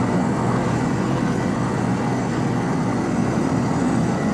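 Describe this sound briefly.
1986 Honda Big Red three-wheeler's single-cylinder four-stroke engine running at a steady speed while it drives its snow track along a trail.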